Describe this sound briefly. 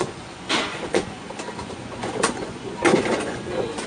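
Hands working plastic body panels and fasteners under a scooter seat: scattered clicks, rustles and knocks.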